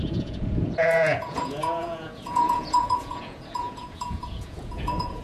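A flock of sheep: one sheep bleats loudly about a second in and another bleats just after, then a small bell clinks on and off as the sheep move.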